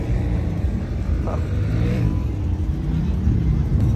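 Lifted off-road pickup truck's engine running under throttle, its pitch rising and falling, as the high-centred truck is driven to crawl off the rocks.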